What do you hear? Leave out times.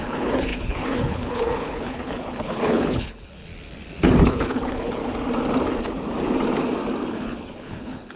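Mountain bike riding down a dirt singletrack: knobby tyres rolling and the bike rattling over the ground.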